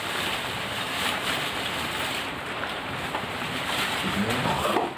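Clear plastic packaging bag crinkling and rustling as it is handled and pulled off a wall-fan part by hand.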